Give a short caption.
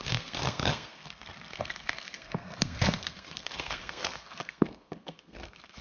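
A clear plastic packing-slip pouch and packing tape crinkling and tearing as they are cut and peeled off a cardboard shipping box with a folding knife, in irregular rustling bursts with scattered sharp clicks.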